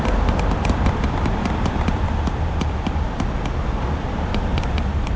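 Low, steady rumble of city street traffic, with scattered light clicks in short clusters.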